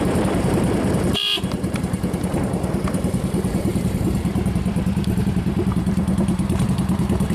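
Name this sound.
motorcycle engine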